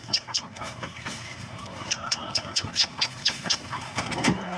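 Chickens pecking scattered grain off a concrete floor: two quick runs of sharp taps, about five a second. A hen gives a short cluck near the end.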